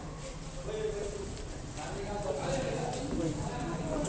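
Indistinct chatter of people's voices over a low steady rumble, with a few soft clacks.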